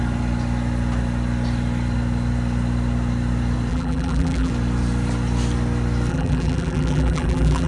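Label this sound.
aquarium pump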